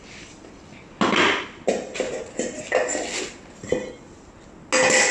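Hard objects clattering and knocking: about seven separate knocks with short ringing, starting about a second in.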